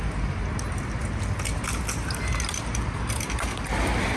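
Handling noise from a handheld camera carried while walking: a low steady rumble with scattered light clicks and jingles, one sharper click about three and a half seconds in.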